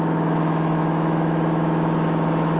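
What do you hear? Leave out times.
The trawler's Detroit Diesel engine running steadily underway, a constant drone with a strong low hum that does not change in pitch or level.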